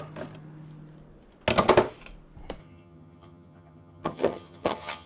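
Plastic food container with a snap-on lid clattering and clicking as it is pulled from a freezer shelf and set down on a stone countertop: a loud clatter about two seconds in, then a few sharp clicks and knocks near the end, over a steady low hum.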